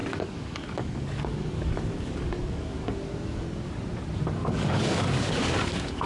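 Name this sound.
handling noise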